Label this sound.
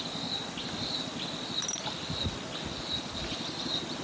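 chirping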